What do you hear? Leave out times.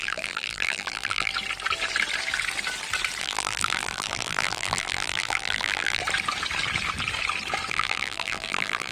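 Uzhunnu vadas (urad dal fritters) deep-frying in a large wok of hot oil: steady sizzling and fine crackling of the bubbling oil.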